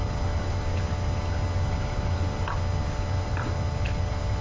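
Pickup truck engine idling with a low, steady hum, with a few sharp clicks in the second half.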